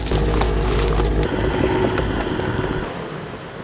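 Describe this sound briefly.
Box truck's engine revving.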